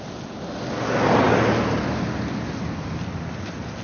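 A road vehicle passing close by on the highway: its tyre and engine noise swells to a peak about one and a half seconds in, then fades slowly away.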